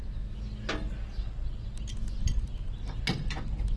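A wrench clinking against a nut and bolt as the nut is worked loose: a few sharp metallic clicks, the loudest about a second in and a little after three seconds, over a steady low rumble.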